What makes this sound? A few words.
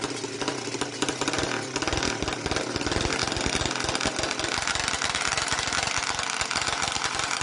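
motorcycle engine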